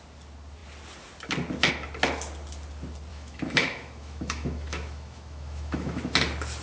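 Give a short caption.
Handling noises at a wooden shooting bench: scattered clicks, knocks and rubbing as cartridges and gear are handled by the ammo box, with a low steady hum underneath.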